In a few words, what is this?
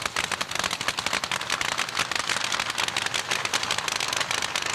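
race car engine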